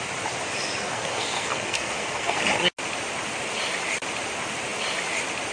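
Shallow stream running over rocks and boulders, a steady rush of water, broken by a brief gap of silence about three seconds in.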